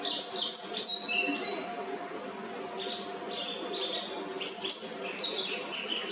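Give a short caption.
White-browed wagtail singing.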